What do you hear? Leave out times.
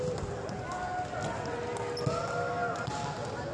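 Volleyballs being struck and bouncing on a hardwood gym floor during a team warm-up drill: a steady run of irregular sharp smacks. Players' voices call out in the echoing hall throughout.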